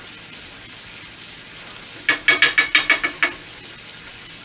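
Ham steak sizzling in butter in a stainless skillet. About halfway through, a quick run of about eight ringing clinks as a spoon knocks against a pan.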